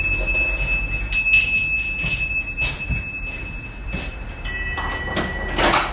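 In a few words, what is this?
pagoda ornament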